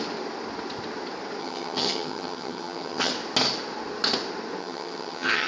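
Toco toucan's bill knocking against the window glass and frame: about six sharp, irregularly spaced taps, with a short rasping sound near the end.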